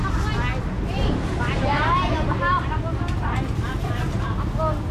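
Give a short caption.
Busy street-market ambience: people's voices talking close by, on and off, over a steady low rumble of motorbike and road traffic.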